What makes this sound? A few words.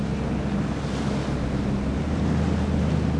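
motorboat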